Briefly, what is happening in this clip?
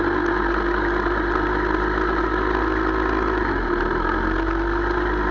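Motorcycle engine idling close by with a steady, even note.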